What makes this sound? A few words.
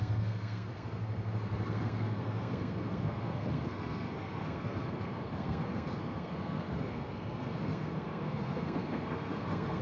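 freight train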